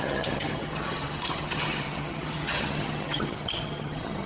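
Light clicks and taps of parts and hose fittings being put on an engine by hand: a few short sharp clicks, the sharpest a little before the end, over a steady factory hum.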